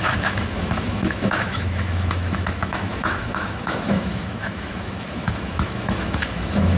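Hands handling small toy pieces from a doll hairdresser playset: irregular light clicks and taps, a dozen or so, some in quick clusters.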